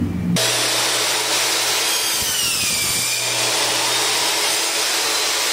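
Porter-Cable miter saw running and cutting the end off a cellular shade, headrail and bottom rail together. It starts abruptly about half a second in and runs steadily, with a whine that drops in pitch partway through.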